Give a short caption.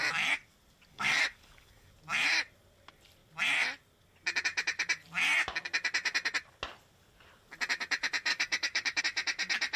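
Duck quacking.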